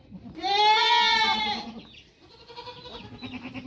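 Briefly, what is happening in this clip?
Goats bleating: two loud, wavering bleats.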